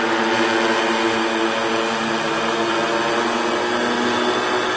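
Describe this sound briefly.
Kraken 130 octocopter's electric motors and propellers whirring steadily as it hovers low, a constant buzzing drone made of several overlapping steady tones.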